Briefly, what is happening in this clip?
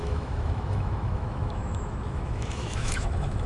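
Wind buffeting the microphone: a steady low rumble.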